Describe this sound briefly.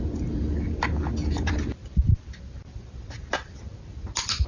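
Hands working with reflective foil tape and paper: crinkling, peeling and tearing, with scattered clicks and scratches on a wooden bench.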